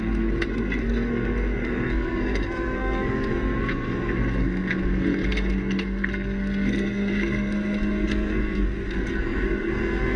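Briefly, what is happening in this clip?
Nissan 350Z's 3.5-litre V6 with a Nismo cat-back exhaust heard from inside the cabin, running hard on a race track.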